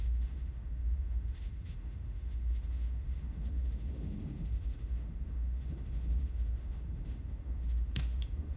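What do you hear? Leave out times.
A steady, low rumbling drone throughout.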